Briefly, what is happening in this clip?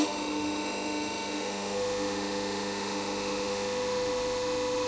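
Bosch stand mixer's motor running with the whisk turning in an empty bowl, a steady whine that starts just after a click. It steps up in speed several times as the side dial is turned.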